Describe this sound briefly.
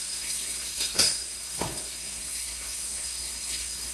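Flour-dredged beef short ribs frying in a skillet, a steady sizzling hiss as they brown.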